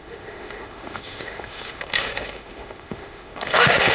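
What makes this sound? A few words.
airsoft gun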